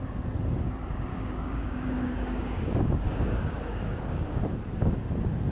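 Wind buffeting the microphone: a loud, gusty low rumble. A faint steady hum runs under it and stops about halfway through.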